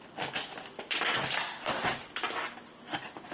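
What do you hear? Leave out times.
A ballpoint pen being dragged and jabbed through the packing tape on a cardboard shoe box to open it: an irregular run of sharp clicks, taps and short scrapes.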